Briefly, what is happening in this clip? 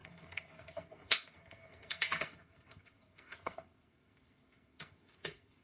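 Hand-cranked Stampin' Up! die-cutting machine rolling a sandwich of acrylic cutting plates and metal dies through.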